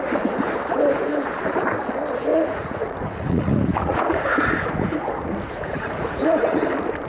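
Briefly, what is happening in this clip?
Surface splashing of a topwater popper lure being worked across the sea, with water churning and spraying at the surface.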